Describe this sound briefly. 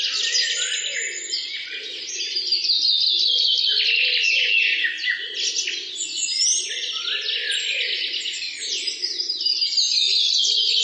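Songbirds singing and chirping in a dense chorus.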